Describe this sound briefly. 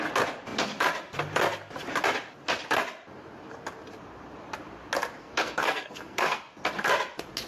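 Skateboard on stone paving during beginner ollie and shove-it attempts: sharp wooden clacks of the tail popping and the deck and wheels slapping back down.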